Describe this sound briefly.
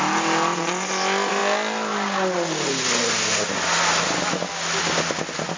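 A 4x4 off-road vehicle's engine revving hard in rising and falling surges as it drives through a deep water crossing.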